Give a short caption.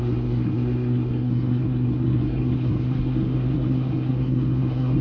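Motorcycle engine and exhaust running at a steady highway cruise, a constant low drone that holds one pitch with no revving, mixed with wind and road rush from riding at speed.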